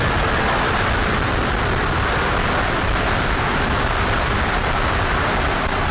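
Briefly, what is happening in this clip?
Onboard recording from an RC airplane on its landing approach: a loud, steady rush of air and propeller noise with a faint steady hum underneath.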